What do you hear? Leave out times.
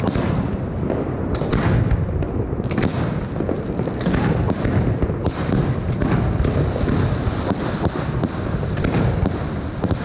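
Aerial fireworks display: a rapid, irregular barrage of sharp bangs as shells burst overhead, over a continuous deep rumble.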